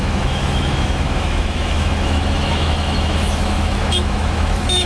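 Dense road traffic at a busy city intersection: buses, cars and taxis running with a steady low engine drone. Two short high-pitched sounds come near the end.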